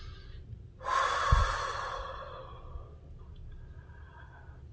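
A man breathing slowly and deeply: a faint breath in, then about a second in a long, audible breath out that starts loud and fades over a couple of seconds, with a brief low thump early in it.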